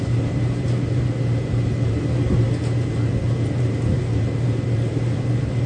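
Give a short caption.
A steady low hum with a few faint light clicks.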